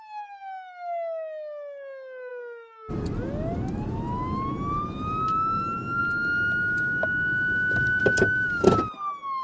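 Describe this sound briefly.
Police car siren wailing: the tone falls in pitch, winds back up and holds.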